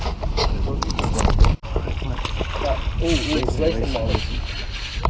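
Water sloshing and splashing around a small boat over a steady low rumble, with scattered small clicks. The sound cuts out abruptly just before two seconds in, and a faint voice comes in briefly about three seconds in.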